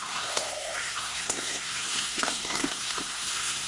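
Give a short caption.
Mashed boiled potato being stirred and pressed into hot oil in an aluminium kadai with a metal spatula. A steady sizzle runs under it, with several sharp clinks and scrapes of the spatula against the pan.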